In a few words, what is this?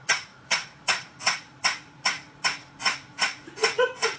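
ticking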